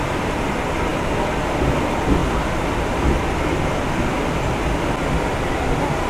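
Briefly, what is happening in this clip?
Tesla Model 3's cabin blower running at maximum for the windshield defrost: a steady, even blowing of air.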